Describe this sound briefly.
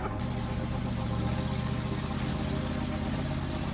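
1980 Dodge W200 Power Wagon's V8 engine running steadily.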